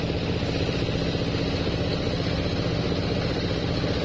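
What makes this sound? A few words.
rice thresher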